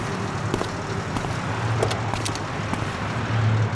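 Low hum of a car engine running, swelling twice, under a steady hiss, with a few faint scattered clicks.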